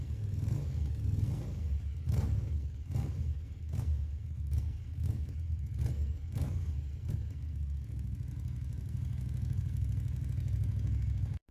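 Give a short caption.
Suzuki TL1000S 90-degree V-twin engine running at idle, started right after an oil and filter change so the oil level can be rechecked.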